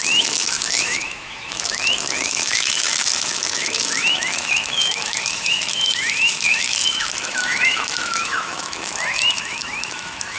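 A man urinating, the stream splattering onto dry grass and leaf litter with a crackling hiss that breaks off briefly about one and a half seconds in and stops near the end. Behind it, frogs keep up a steady chorus of short chirping calls.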